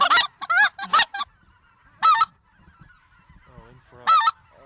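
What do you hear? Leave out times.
A large flock of geese calling in flight.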